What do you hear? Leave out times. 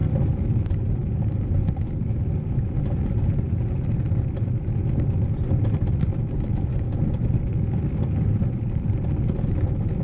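Steady low rumble of wind and tyres during a bicycle ride over cobblestone paving, picked up by a bike-mounted GoPro action camera, with faint rattling clicks throughout.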